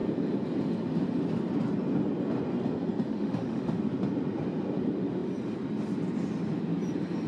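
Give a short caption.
A long freight train of covered sliding-wall boxcars rolling past close by: a steady, loud rumble of steel wheels on the rails that holds even throughout.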